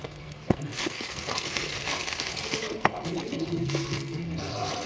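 Clear plastic wrapping crinkling and a paper bag rustling as a bundle of kitchen utensils is handled, with two sharp clicks.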